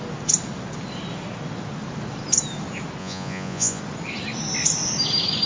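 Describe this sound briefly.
Bird calls.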